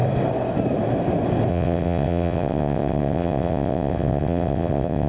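Loud, steady wind buffeting the microphone of a camera rigged to the canyon swing rope as the rider sweeps through the arc at speed.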